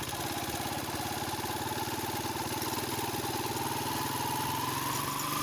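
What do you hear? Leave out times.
Small motorcycle engine running under way.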